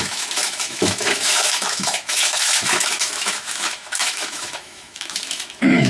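Foil wrapper of a hockey card pack crinkling and the cards inside being handled: a dense run of crackles and rustles that thins out toward the end.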